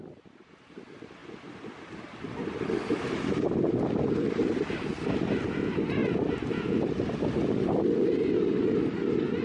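Wind buffeting the microphone over surf on the beach, rising from about two and a half seconds in into a steady low rumble.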